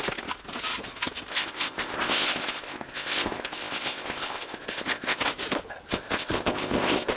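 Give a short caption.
Plastic wrapping, polystyrene and cardboard packaging crinkling and rustling in a dense run of crackles and knocks as a bandsaw is unpacked, with a heavier thump late on.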